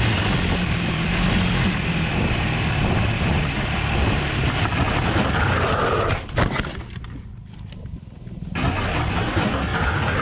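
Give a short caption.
KTM 390 Adventure's single-cylinder engine revving hard on a loose dirt trail, with wind rushing over the bike-mounted microphone.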